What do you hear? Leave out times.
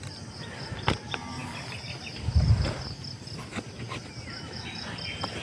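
Insects trilling in a steady, fast, even pulse, with short bird calls now and then.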